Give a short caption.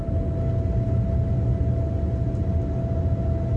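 Boeing 787-8 turbofan engines heard from inside the cabin, spooling up to takeoff thrust.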